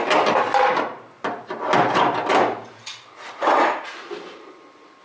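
Clanks and clatter of a steel bucking bar and rivet tools knocking against the aluminium ribs and skin of a riveted aircraft wing, in three short clusters with brief metallic ringing, as the next rivet is set up.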